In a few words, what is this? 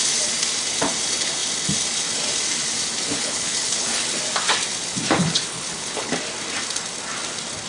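sizzling fish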